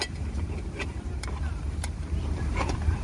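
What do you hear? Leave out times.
Metal clicks and clinks of a moka pot being assembled.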